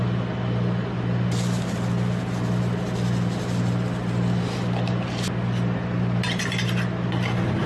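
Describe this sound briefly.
Two metal spatulas chopping and scraping ice cream mix on the steel cold plate of a rolled-ice-cream machine.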